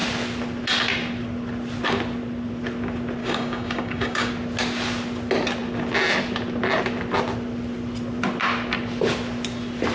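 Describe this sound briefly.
Irregular clicks and light knocks of plastic push-pin fasteners being pried out and fender trim being handled on a UTV, over a steady hum.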